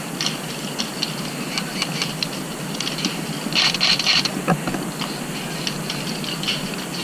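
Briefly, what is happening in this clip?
Airsoft gunfire: scattered sharp clicks and snaps of airsoft guns firing.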